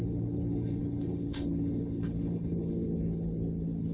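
Torque wrench tightening a cylinder head bolt on a Mercury 2.5 outboard powerhead: a few light clicks and one sharper click about one and a half seconds in, over a steady low hum.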